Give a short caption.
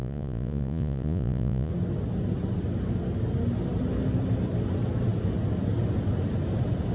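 The running noise of a Miami Metromover car, heard from inside: the rubber-tyred people mover rumbling along its concrete guideway with a motor whine.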